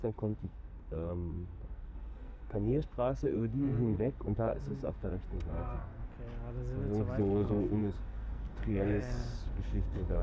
Berlin: Vermessungspunkt Friedelstraße / Maybachufer - Klangvermessung Kreuzkölln ::: 11.05.2013 ::: 02:57
11 May 2013, 02:57